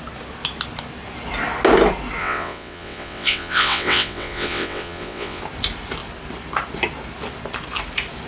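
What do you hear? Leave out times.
Close-miked eating of crispy fried chicken: irregular crunching bites into the breaded crust and chewing.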